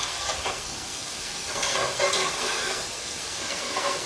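Lumber knocking and rubbing against the shed's wooden framing as an overhang board is hoisted and worked into place, a few irregular clunks and scrapes over a steady hiss.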